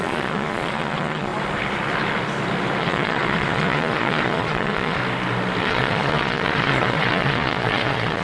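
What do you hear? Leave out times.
Piston engines and propellers of a formation of nine biplanes droning overhead in a display pass.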